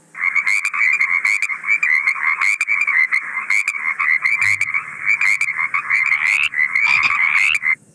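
Frogs croaking in a dense, continuous run of rapid calls that stops about seven and a half seconds in, followed by one short call.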